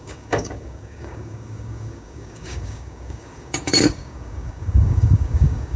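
Small metal parts or a hand tool clinking against the valve gear: a faint tap near the start, then one sharp metallic clink with a brief ring about three and a half seconds in. A low rumble follows.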